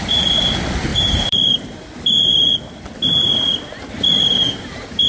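A high, steady whistle-like tone blown in short blasts, about half a second each, roughly once a second: a rhythm signal pacing the strokes of a ghe ngo long-boat crew. A background rush cuts off abruptly about a second in.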